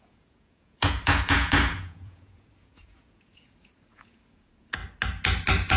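Hammer strikes on a leathercraft bench in two quick runs: about four blows half a second in, then about six more a few seconds later, each with a short ring.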